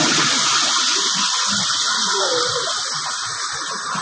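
Shallow mountain stream running over rocks: a steady rush of water.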